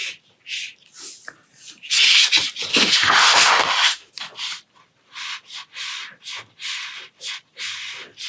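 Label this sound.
pen on paper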